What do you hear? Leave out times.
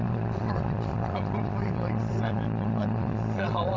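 Steady low drone of a Duramax LB7 6.6-litre V8 turbodiesel pickup cruising at highway speed, heard from inside the cab as engine and road noise together.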